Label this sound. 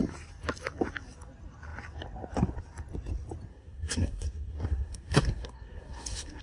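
footsteps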